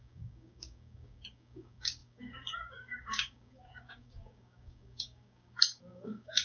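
Close-up chewing of thin-crust pizza: about six sharp, crisp crunches spread through, with soft wet mouth sounds between them.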